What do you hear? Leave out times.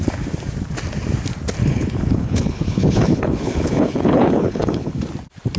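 Wind buffeting the camera microphone: an uneven low rumbling rush that swells and fades.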